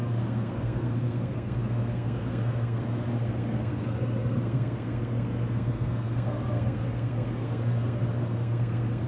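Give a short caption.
Steady low hum with an even rumble under it: the background noise of an underground subway station platform.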